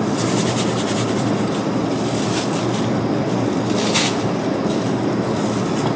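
Salt and pepper being shaken from their containers onto a raw turkey: runs of quick, faint rattling ticks over a steady low hum, stopping about four seconds in.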